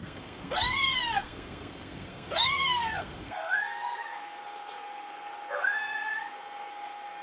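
A kitten meowing twice, loud calls that rise and then fall in pitch. After a cut, a cat gives two softer, shorter meows over a faint steady whine.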